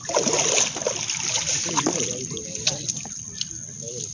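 Wet cast net being pulled and shaken out by hand: faint rustling of the mesh, small clicks and water trickling off the net, over a steady high hiss. Faint distant voices come in briefly about two seconds in and again near the end.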